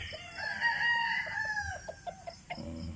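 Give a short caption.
Gamefowl roosters crowing.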